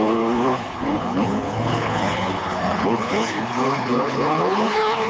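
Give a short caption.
85cc two-stroke motocross bike engine under hard riding, its pitch climbing and dropping again and again as the throttle is opened and shut and the gears change.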